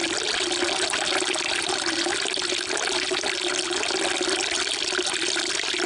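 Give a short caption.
Water falling steadily from a spout into a stone water trough (sugwak), a continuous, even pouring trickle.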